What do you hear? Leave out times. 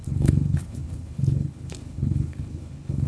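A cat purring steadily.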